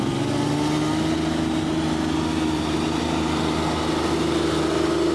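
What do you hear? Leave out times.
John Deere 2653B trim mower's Yanmar 3TNV70 three-cylinder diesel engine running steadily.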